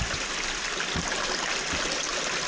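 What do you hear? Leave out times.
Steady rushing of running water, with scattered faint clicks and knocks.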